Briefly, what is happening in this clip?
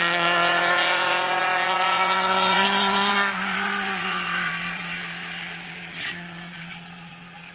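Rally car engines at full throttle on a stage. A rear-engined Škoda revs up and down repeatedly as it shifts gear and brakes for bends, cut off abruptly a few times. Later another car is heard accelerating.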